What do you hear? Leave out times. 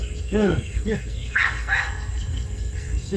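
A dog barking.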